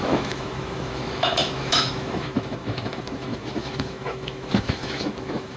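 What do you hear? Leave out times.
Hands working on a gaming chair's backrest and its bracket screws.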